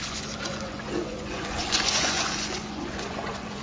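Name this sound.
pouring water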